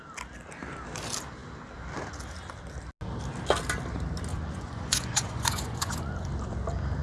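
Crisp pani puri shells crunching between the teeth as they are eaten, in scattered short crackles and clicks; the sound drops out for an instant about three seconds in.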